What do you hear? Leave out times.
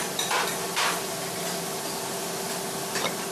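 A metal fork clinking against a ceramic plate several times, each a short sharp tap, over a steady low hum.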